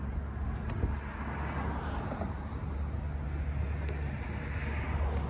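Road traffic passing close by on a bridge roadway: a steady rush of tyres and engines with a low rumble, swelling as a vehicle goes by from about two to five seconds in.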